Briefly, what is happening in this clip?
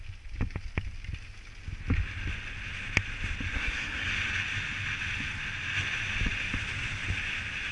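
Specialized Stumpjumper mountain bike descending a rough gravel trail: the tyres roll over loose stone and the bike takes many sharp knocks and rattles from the bumps over a low rumble.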